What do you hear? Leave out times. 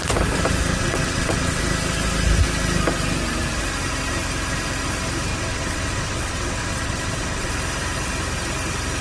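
Car engine idling with a steady low hum, heard from inside the cabin.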